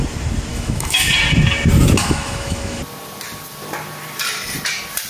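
Irregular scraping and knocking from tile-laying hand work. About three seconds in it drops abruptly to a quieter stretch with a faint steady hum and a few short scrapes.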